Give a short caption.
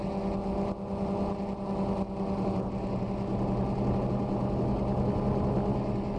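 DJI Phantom 2 quadcopter's brushless motors and propellers whirring steadily in flight, heard close up from the camera mounted on the drone. The pitch holds nearly constant, with only brief small dips.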